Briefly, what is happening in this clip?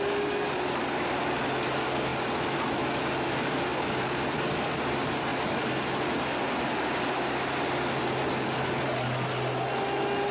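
Heavy diesel machinery at work, a stump shredder being loaded by an excavator, running at a steady level with a constant low engine hum.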